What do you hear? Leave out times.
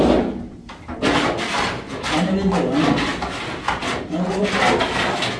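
Hand scrapers and trowels scraping plaster on a wall and in a mixing bowl in quick, repeated strokes.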